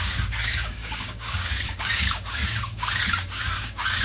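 Repeated scratchy rubbing strokes, about two to three a second, each a fraction of a second long with short breaks between, over a steady low hum.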